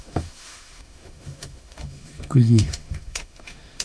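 Scattered light clicks and ticks of a screwdriver and hose clamps being worked by hand, with a short spoken sound about two and a half seconds in as the loudest event.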